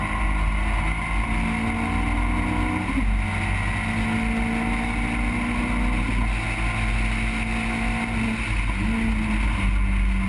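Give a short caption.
Engine of an open-cockpit race car heard from onboard at racing speed. Its pitch climbs again and again under acceleration and drops back at each shift or lift, over a steady low rumble of wind and road.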